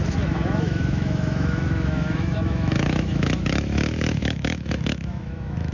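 Low, heavy rumble of SUV engines running in the dunes, with people's voices over it. About halfway through comes a quick run of sharp cracks, about five a second, lasting some two seconds.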